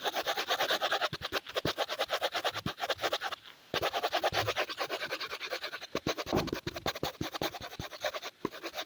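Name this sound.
coloured pencil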